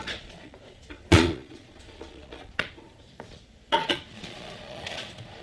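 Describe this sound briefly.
Irregular metallic clinks and knocks of hand tools handled against an open welder's metal case.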